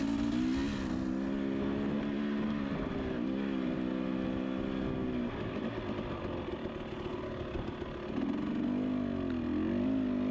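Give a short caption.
Husqvarna 300TE two-stroke dirt bike engine running as it is ridden along rough singletrack, starting abruptly and revving up and down over and over as the throttle is worked.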